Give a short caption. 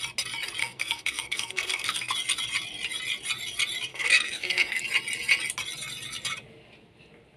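Two raw eggs being beaten with a metal fork in a plate.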